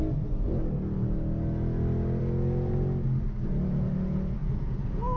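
Ford Mustang GT's 5.0-litre Coyote V8 accelerating hard, heard from inside the cabin, its note climbing in pitch. The note breaks with a brief dip about three seconds in, a shift of the manual gearbox, then pulls again.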